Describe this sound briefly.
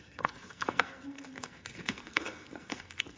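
Clear plastic envelope sleeves crinkling and crackling in irregular bursts as a stack of stuffed cash envelopes is slid into a larger plastic envelope.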